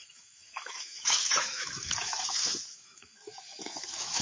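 Shallow swamp water splashing and sloshing as a hand pulls a PVC-pipe eel trap out from among the grass. The splashing starts a little over a second in, eases briefly around three seconds, then picks up again.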